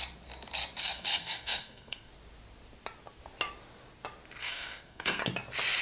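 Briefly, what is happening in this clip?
Aerosol brake cleaner hissing from the can in a series of short squirts into a carburetor's passages.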